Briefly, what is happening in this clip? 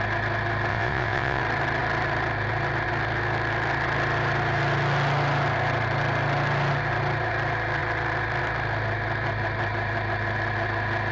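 2019 Suzuki V-Strom 650's 645 cc V-twin engine running steadily at road speed, heard close up at the front of the bike over a steady rush of wind and road noise.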